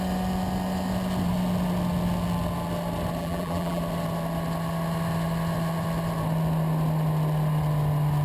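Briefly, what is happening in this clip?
Motorcycle engine running steadily at cruising speed over a constant rushing noise.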